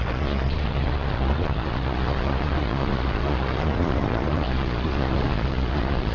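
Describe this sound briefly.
Wind buffeting the microphone of a helmet-mounted camera on an electric scooter ridden at speed: a steady, loud rush, heaviest in the low end.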